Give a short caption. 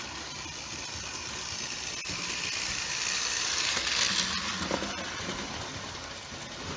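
Model freight train running on sectional track, led by a Norfolk Southern Dash 9 diesel. Its wheels make a steady rolling rattle that swells louder several times as the cars pass close by.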